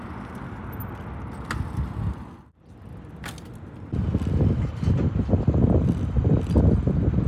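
Steady outdoor hiss of passing road traffic with a couple of sharp clicks, broken by a brief drop about two seconds in; then wind buffets the microphone of a moving rider in a louder, gusty low rumble.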